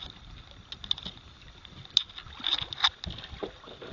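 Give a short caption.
Wind noise on the microphone aboard a small fishing boat on the water, with a few sharp knocks and clicks scattered through.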